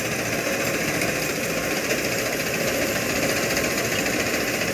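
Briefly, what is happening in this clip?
A Sonalika DI-60 RX tractor engine runs steadily under load while driving a tractor-mounted combine harvester's cutter and threshing works.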